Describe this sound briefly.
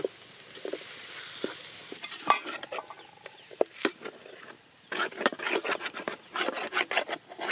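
A perforated steel skimmer stirring and scraping chicken pieces in a large metal pot.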